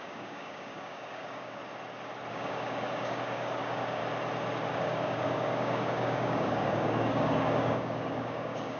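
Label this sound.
fire truck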